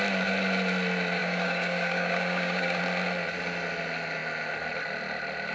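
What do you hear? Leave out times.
Mini racing motorcycle engine heard from onboard, running at moderate, fairly even revs on a slow lap.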